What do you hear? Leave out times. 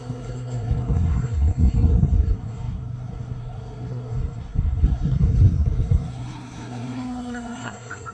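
Twin electric brushless motors and propellers of an RC flying wing (Turnigy 2826 2200 kV motors on a Ritewing Nano Drak 28) whining as it flies around overhead, the pitch sliding up and down with throttle and passes.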